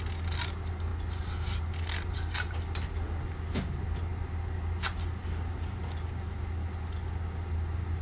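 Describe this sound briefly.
Small hand scissors fussy-cutting a strip of cardstock around a stamped sentiment: a few short, irregular snips.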